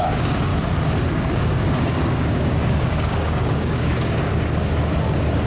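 Gloster Gladiator biplane's Bristol Mercury nine-cylinder radial engine running steadily in flight.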